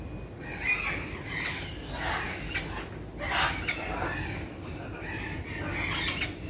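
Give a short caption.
Many parrots calling, short loud calls one after another, some overlapping.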